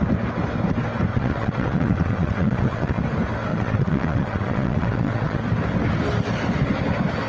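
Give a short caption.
Bajaj Platino 110 single-cylinder motorcycle engine running on the move, with wind buffeting the microphone.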